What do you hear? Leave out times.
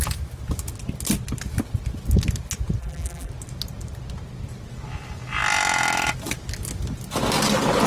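Hand work at a pickup's rear differential: scattered small clicks and metal knocks.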